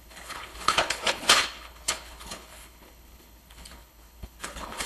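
Plastic computer case parts being handled and fitted together: a cluster of sharp clicks and scrapes in the first two seconds, then another scrape near the end.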